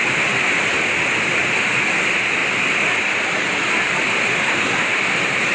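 Loud, steady rush of a waterfall's fast, flood-swollen white water.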